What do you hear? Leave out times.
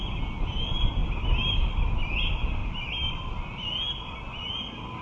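Osprey calling.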